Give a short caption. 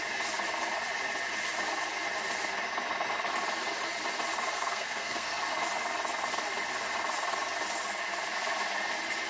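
Small electric motor from an old water pump running steadily with an even hum, spinning the disc of a homemade knife sharpener.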